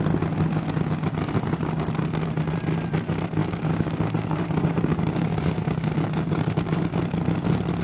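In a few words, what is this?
drag racing engine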